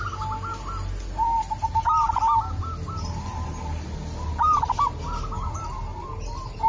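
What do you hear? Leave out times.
Zebra dove (perkutut) cooing.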